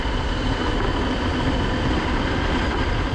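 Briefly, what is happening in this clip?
Onboard sound of a motorcycle riding at a steady speed: engine and wind noise run evenly.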